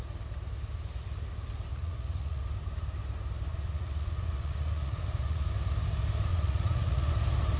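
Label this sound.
freight train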